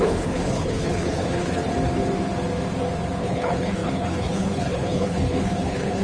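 Ferry boat engine running steadily under way, a continuous drone heard from on board.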